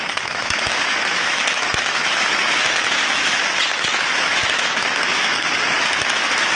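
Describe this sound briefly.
Sustained automatic gunfire from many weapons at once, the shots overlapping into a nonstop clatter: a heavy exchange of fire in a tribal armed clash.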